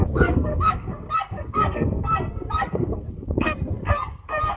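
A herding dog barking over and over at sheep, about two barks a second, with a short break about three seconds in.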